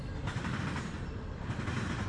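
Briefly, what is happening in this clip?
Double-stack intermodal well cars of a CN freight train rolling past, a heavy steady rumble.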